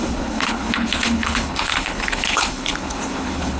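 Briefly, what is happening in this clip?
Typing on a keyboard.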